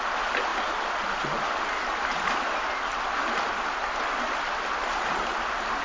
River Dart, Colston Rd, Buckfastleogh, Devon, UK - Landscape01 RiverDart SteamTrain
recorded under the steam railway bridge on the River Dart, Colston Rd, Buckfastleigh